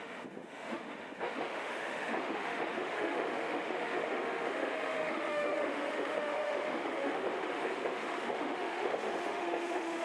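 Meitetsu stainless-steel commuter train pulling into the platform, its wheels clacking over the rail joints. The sound swells sharply about one and a half seconds in and stays loud, with a faint whine in it from midway as the train slows.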